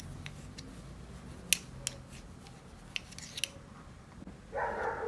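Metal knitting needles clicking against each other as stitches are worked. Faint sharp clicks come about one and a half seconds in and again a few times between two and a half and three and a half seconds in.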